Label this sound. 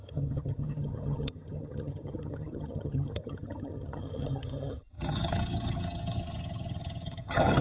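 animals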